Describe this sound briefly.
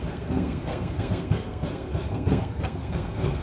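Passenger train coach running on the track: a steady rumble with wheels knocking irregularly over rail joints and points.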